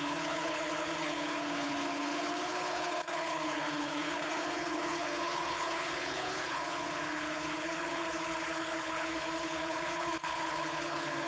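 The motors and propellers of a radio-controlled flying saucer run in a steady, loud hum-whine. The pitch wavers briefly about halfway through as the craft descends, and the sound dies away near the end once it has settled on the ground.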